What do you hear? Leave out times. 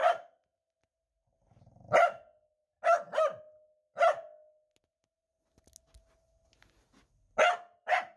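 Corgi barking in clusters of two to five short barks.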